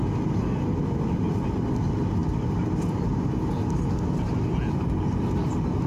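Cabin noise inside a Boeing 737-800 taxiing, heard from a seat over the wing: a steady low rumble from its CFM56 engines at taxi power and the airframe rolling along the taxiway.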